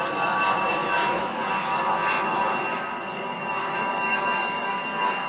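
Fairchild A-10C Thunderbolt II's twin TF34 turbofan engines at takeoff power as the jet climbs out just after lift-off: a steady rush of jet noise with a high, steady whine.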